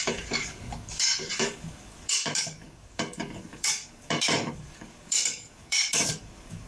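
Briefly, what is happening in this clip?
Chopped avocado and banana pieces being scraped off a plate into a plastic blender jar: a string of irregular sharp clicks and knocks from the plate and the jar.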